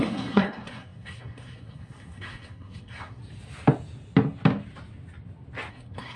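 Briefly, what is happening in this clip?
Clatter and sharp knocks of kitchenware and a board being set down on a wooden table.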